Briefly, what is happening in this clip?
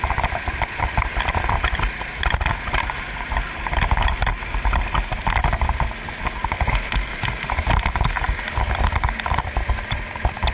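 Racing go-kart engine running hard, heard from a camera mounted on the kart, mixed with heavy wind buffeting on the microphone.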